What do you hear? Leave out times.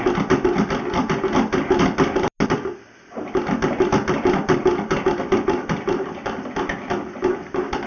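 Sewer inspection camera pushed along a PVC sewer line: a dense, loud crackling and rattling of the camera head and push cable, over a steady hum.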